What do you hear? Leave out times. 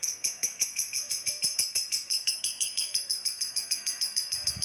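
Masked lovebird's ngekek: a long, rapid chattering trill of high, evenly repeated chirps.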